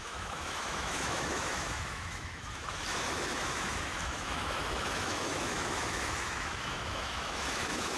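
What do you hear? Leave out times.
Small lake waves breaking and washing up a pebble beach.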